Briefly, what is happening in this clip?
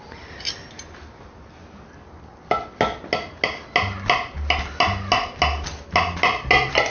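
Knife and serving spoon cutting into a baked eggplant lasagna, with metal clinking and scraping against the glass baking dish.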